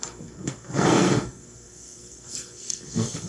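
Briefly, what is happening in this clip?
Handling noises of a laptop and its power cable being moved about on a wooden table: scattered clicks and knocks.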